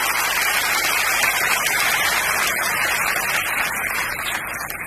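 An audience applauding: a dense, steady clapping that dies away near the end.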